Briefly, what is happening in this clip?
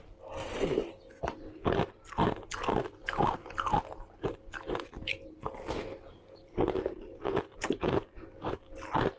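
Close-up crunching and chewing of frosty frozen cubes, bitten and crushed between the teeth in quick runs of sharp crunches with short pauses between bites.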